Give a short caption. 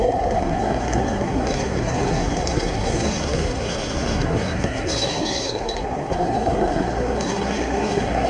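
Go-kart motor running hard through a lap.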